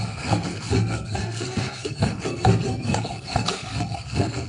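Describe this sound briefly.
Steel blade being stroked back and forth on a wet fine-grit whetstone.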